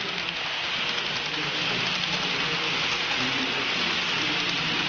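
Model trains rolling along the layout's track: a steady, dense rushing rattle of many small wheels running over the rails, with fine ticking through it.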